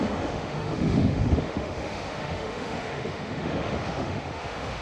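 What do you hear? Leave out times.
DHC Dash 8-300 twin turboprop engines running steadily as the aircraft taxis, a continuous propeller and engine drone.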